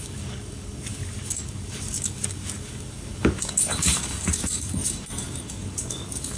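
Small dog's collar tags jingling as it runs and leaps after a mini tennis ball. The jingling comes mostly in the second half, with a few dull thumps among it.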